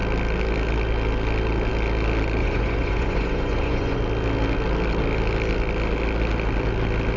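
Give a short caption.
Bell 412 helicopter in flight: its twin turbines and rotors make a steady, loud drone, heard from a camera mounted on the tail boom.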